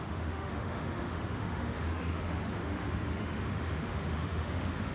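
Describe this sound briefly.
Steady outdoor city background noise: a constant low rumble with a hiss over it, like distant road traffic.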